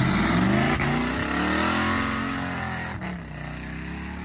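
Ford pickup mud truck's engine revving as it drives through mud and water, its pitch climbing, dropping and climbing again. It grows fainter as the truck pulls away.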